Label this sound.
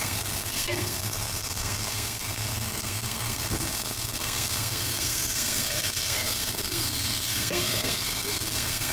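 sizzling steak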